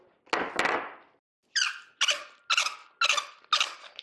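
Brinyte S18 aluminium flashlight being unscrewed at its threaded joint in short twists of the wrist. After a brief handling noise near the start, the parts squeak with each twist, about two squeaks a second; the head is screwed on tight.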